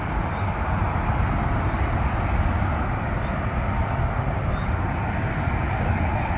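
Steady outdoor background noise: a low, uneven rumble with a hiss above it, and no distinct events.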